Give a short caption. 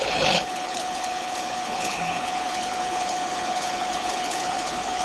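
Handheld electric hair dryer running steadily, a constant whine over a rushing hiss, blowing onto glowing charcoal to fan the fire.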